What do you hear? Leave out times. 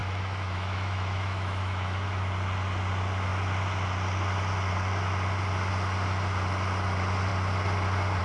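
Large farm tractor's diesel engine running steadily under load while pulling a plough, a deep even hum that swells slowly.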